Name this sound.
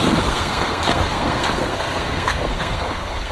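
splashing water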